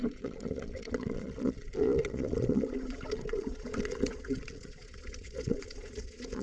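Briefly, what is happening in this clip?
Muffled underwater sound of the camera submerged over a shallow coral reef: water sloshing and gurgling, with scattered faint clicks.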